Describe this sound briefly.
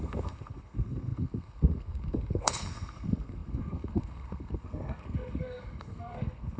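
Golf clubs striking balls.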